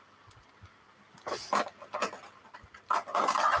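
Plastic bag around model-kit sprues crinkling as it is handled: a few crinkles about one and a half seconds in, then a busier run of crinkling near the end.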